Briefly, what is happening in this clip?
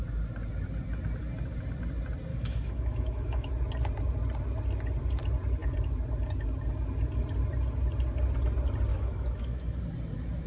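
A steady low rumble under light metallic clinks and taps as a kettle, a wire coffee dripper and a stainless steel mug are handled while making pour-over coffee.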